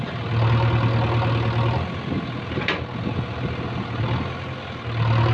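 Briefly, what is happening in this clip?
JCB backhoe loader's diesel engine running under changing load as the backhoe bucket pushes soil back into the pipeline trench, its steady hum dipping and returning as the hydraulics work.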